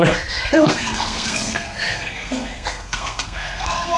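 People's voices in a small room: a couple of short exclamations in the first second, then quieter talk.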